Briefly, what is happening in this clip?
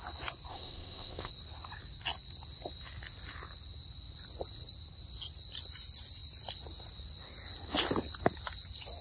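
Steady, high-pitched trilling of an evening insect chorus, with a few short sharp clicks and taps scattered through it.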